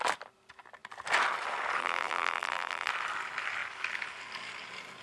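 Battery-powered Trackmaster Flying Scotsman toy engine handled on the track with a few clicks, then its small electric motor and gears whirring steadily as it climbs a plastic track incline, slowly growing fainter.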